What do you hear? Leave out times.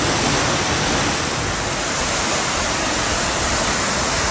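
Steady rush of a tall waterfall cascading down a rock cliff, heard close to the falling water.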